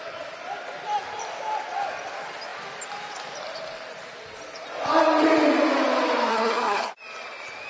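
Basketball game sound in an arena: a ball dribbling on the hardwood court under crowd murmur. About five seconds in, the crowd noise swells loudly for two seconds and then cuts off abruptly.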